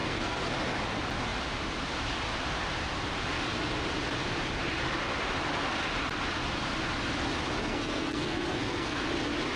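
RS-25 liquid-hydrogen/liquid-oxygen rocket engine firing steadily at full power during a hot-fire test: a continuous, even rush of exhaust noise with a low rumble, unchanging throughout.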